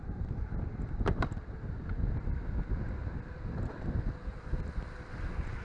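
Wind buffeting an action camera's microphone on a moving bicycle, a steady low rumble over the sound of riding on paving stones. A couple of short sharp clicks about a second in.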